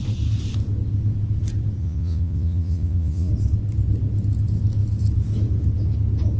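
A steady low hum with faint, scattered small ticks and clicks over it. A high hiss stops a little under a second in.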